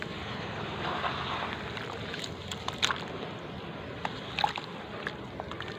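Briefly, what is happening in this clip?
Hands squeezing and crumbling wet sand-and-cement lumps underwater in a plastic basin, the water sloshing, with scattered sharp pops and crackles as the crumbled mix fizzes and releases bubbles.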